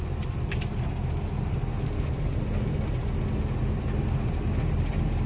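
Truck engine running steadily at cruising speed with road noise, heard from inside the cab: a constant low hum.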